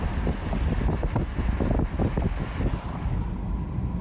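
Steady low rumble of a car driving on a wet road, heard from inside the cabin, with a high hiss that fades about three seconds in. A cluster of short knocks and taps comes through the middle.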